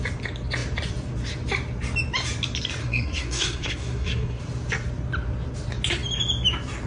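Capuchin monkeys giving faint, high-pitched squeaks and chirps, short and scattered irregularly, over a low steady hum.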